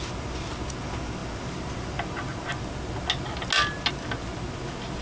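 A few scattered small metal clicks and taps as bolts are fitted by hand into a metal patio ottoman frame, with one sharper click and a brief metallic ring about three and a half seconds in.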